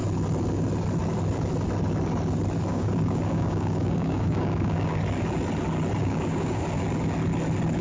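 Light single-engine propeller aircraft in flight, heard from inside the cockpit: the engine and propeller drone steadily, with a thin high whine above.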